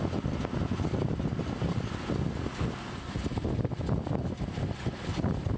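Kubota MR70 PowerCrawler tractor's diesel engine running under load while its drive harrow churns through flooded paddy mud, with steady sloshing and splashing of muddy water. Wind buffets the microphone.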